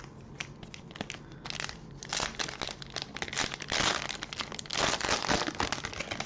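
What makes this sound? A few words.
plastic wrapper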